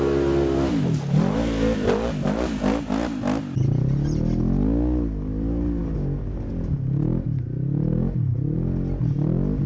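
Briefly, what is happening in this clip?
Polaris RZR XP 900 side-by-side's twin-cylinder engine under hard throttle while crawling up rock ledges.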